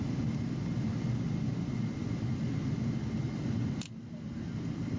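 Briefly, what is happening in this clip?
Steady cabin roar of a Boeing 777-200ER on approach, heard from a window seat: jet engine and airflow noise with a faint steady high whine.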